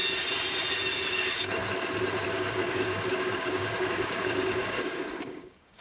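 Wood lathe running with a steady hum while the spinning pine-and-epoxy bowl is power-sanded with a sanding disc in a cordless drill, whose whine stops about one and a half seconds in. Hand sanding with an abrasive pad against the spinning bowl follows, and near the end the sound drops away to faint.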